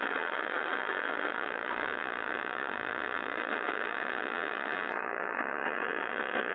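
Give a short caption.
Drake R77 HF receiver's loudspeaker.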